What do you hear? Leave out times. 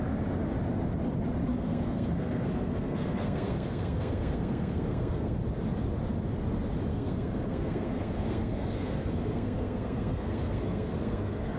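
Freight train rolling past with a steady, loud rumble of wheels on rail.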